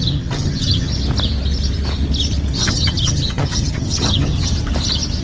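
Small birds chirping: many quick, high chirps one after another, over a low steady hum.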